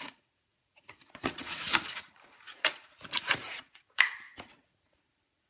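Cardboard box being rummaged by hand: flaps and inserts scraping and rustling, with sharp crackles and knocks, stopping about a second before the end.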